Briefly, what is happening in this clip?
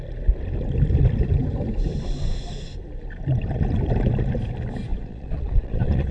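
Scuba diver breathing through a regulator underwater, muffled through the camera housing.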